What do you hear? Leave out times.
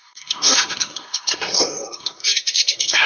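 Noodles being slurped at the table: a handful of short, noisy slurps.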